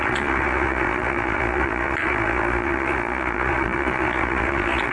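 Steady background hiss with a faint low hum, broken by one short click about two seconds in.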